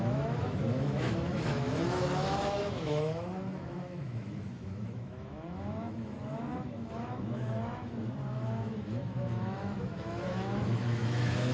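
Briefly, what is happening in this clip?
Engines of several battered bash cars running and revving together on the track, their notes rising and falling and overlapping.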